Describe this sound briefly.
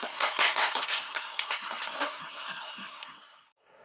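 Kitchen knife rapidly chopping raw chicken breast into mince on a cutting board.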